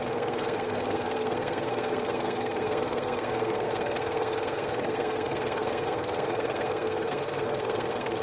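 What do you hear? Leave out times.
Cine film projector running: a steady mechanical whir with a fast, even clatter from the film transport.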